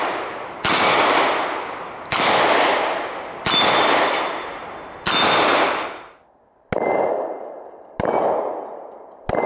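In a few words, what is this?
revolver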